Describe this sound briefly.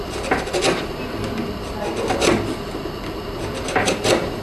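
Hand-pushed carving gouge paring into a small wooden organ key front.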